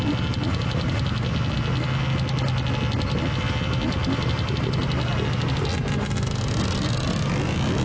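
A motor vehicle engine running steadily, with a low hum and fast pulsing, then a sound that rises in pitch over the last couple of seconds.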